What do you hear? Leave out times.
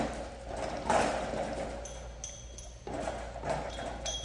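Dog gnawing at a large bone, its teeth scraping and clicking on it in short, irregular bouts.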